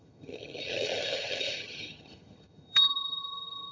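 A single small bell chime struck once about three seconds in, ringing with a bright metallic tone that dies away within a second. It is the cue for the end of the held pose. Before it, about a second in, a faint soft hiss.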